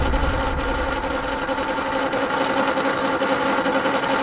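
A machine running steadily: an even hum of several held tones with a thin high whine over it.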